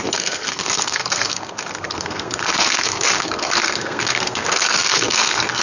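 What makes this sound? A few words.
plastic packaging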